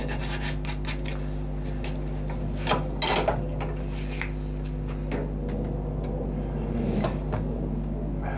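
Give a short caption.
A hand file rasping over a carved wooden dog's head in short, uneven strokes, with a few louder strokes now and then. A steady low hum runs underneath.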